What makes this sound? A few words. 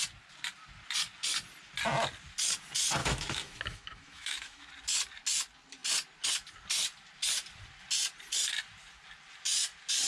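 spray paint can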